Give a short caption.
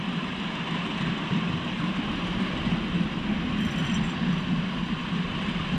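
Riding behind a miniature coal-fired steam locomotive: a steady, loud rumble and rattle of the riding car's small wheels running on the raised track.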